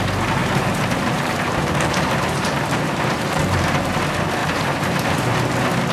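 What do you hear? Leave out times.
Steady rain falling, an even hiss with many scattered drop ticks.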